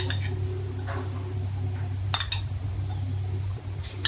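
A few light clicks and clinks of kitchenware against a nonstick kadhai as cooking oil is poured in, over a steady low hum. The sharpest clinks come about two and a half seconds in and near the end.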